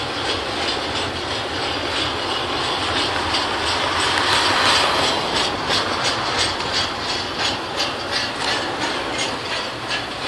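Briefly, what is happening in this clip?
Double-stack intermodal freight train rolling past.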